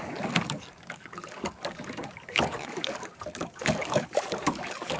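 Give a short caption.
Water lapping and splashing against the hull of a small fishing boat.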